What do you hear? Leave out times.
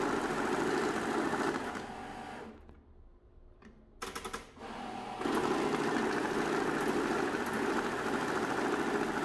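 Banknote counting machine running $100 bills through its rollers: a steady, rapid mechanical whirr and riffle of notes.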